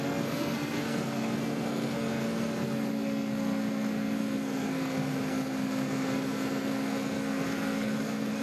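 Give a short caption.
Randon backhoe loader's diesel engine running at working speed, heard from the operator's cab.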